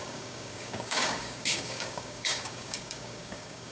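A few sharp plastic clicks and taps as a grey styrene model-kit sprue is handled and laid down on a cutting mat, the loudest about a second in and another about two and a half seconds in, with fainter ticks between.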